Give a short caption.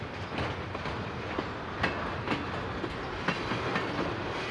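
A Vermont Rail System freight train's cars rolling past: a steady rumble of steel wheels on rail, with clickety-clack and many sharp clanks as the wheels cross rail joints.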